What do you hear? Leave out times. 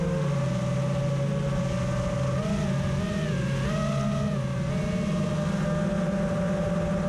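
FPV racing quadcopter's brushless motors and propellers whining, recorded onboard.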